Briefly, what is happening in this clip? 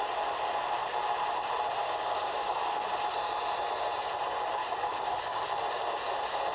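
AM radio tuned to 1340 kHz putting out steady static noise, with a thin steady tone running through the hiss.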